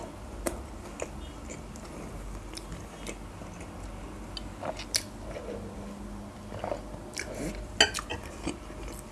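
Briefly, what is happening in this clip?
Close-up eating sounds: mouth clicks and chewing of a burger, with a metal spoon clinking against a glass soup bowl. Short sharp clicks are scattered throughout.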